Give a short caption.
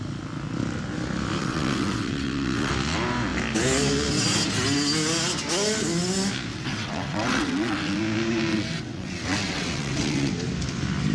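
Off-road dirt bike engines revving on a dirt track. The pitch rises and falls again and again as the throttle is worked.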